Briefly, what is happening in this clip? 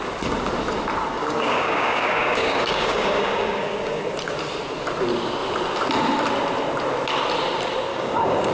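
Celluloid-type table tennis ball clicking off rubber paddles and the table top in a rally: a series of short, sharp ticks at uneven spacing. Under them runs the steady murmur of a busy sports hall.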